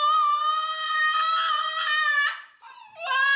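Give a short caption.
A small dog howling: two long, high, steady howls with a short break between them.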